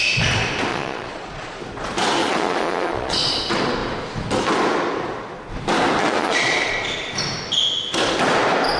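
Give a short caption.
Squash rally.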